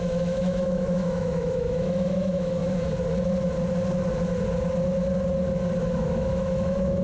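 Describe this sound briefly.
FPV racing quadcopter's motors and propellers whining steadily, the pitch wavering up and down with throttle changes.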